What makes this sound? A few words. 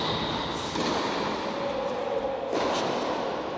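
tennis ball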